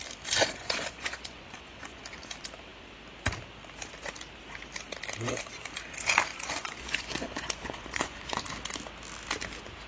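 A shiny foil baseball-card pack wrapper being torn open and crinkled by hand: irregular crackles and rustles, with a sharp snap about three and a half seconds in and a busier run of crinkling in the second half as the wrapper is worked off the cards.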